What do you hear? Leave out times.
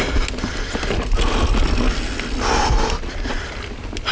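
Niner Jet 9 RDO full-suspension mountain bike ridden over sandy dirt singletrack: tyres rolling on dirt with a low rumble, and the bike knocking and rattling over bumps and roots.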